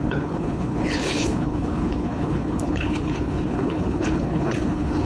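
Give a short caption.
A person eating rice noodle soup.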